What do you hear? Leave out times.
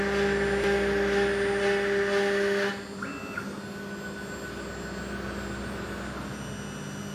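CNC router spindle running at high speed and milling grooves into a wooden board: a steady, high spindle whine with the rasp of the bit cutting wood.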